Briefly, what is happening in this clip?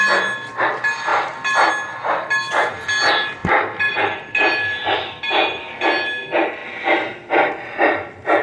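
Sound-equipped large-scale model steam locomotive running.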